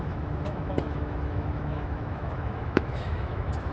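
Tennis ball struck by racquets during a rally: a fainter hit about a second in and a sharper, louder hit about three seconds in, over a steady low background rumble.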